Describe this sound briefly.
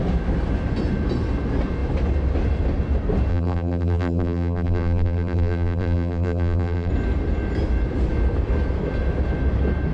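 Freight cars rolling across a grade crossing, rumbling and clacking over the rails.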